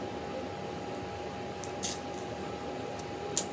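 Cooked Jonah crab shell cracking and snapping as it is broken apart by hand to pick out the meat. There are a few sharp cracks about halfway through, and the loudest one comes near the end, over a faint steady hum.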